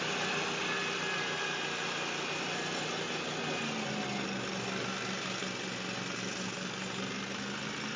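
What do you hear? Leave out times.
Exmark zero-turn mower's engine running steadily while its front-mounted 52-inch Toro snowblower throws snow.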